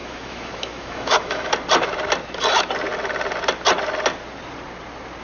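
Rotary telephone being dialled: the dial is wound round and whirs back with a rapid run of clicks, digit after digit, for several digits starting about a second in and ending around four seconds.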